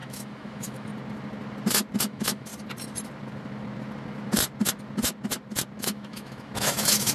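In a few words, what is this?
MIG welder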